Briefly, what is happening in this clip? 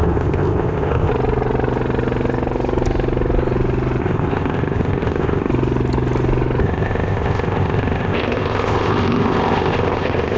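Sikorsky S-76 twin-turbine helicopter running, its engines and rotor giving a steady drone.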